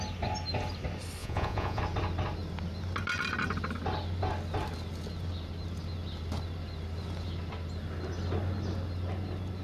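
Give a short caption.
Fowl clucking in a quick run of short notes.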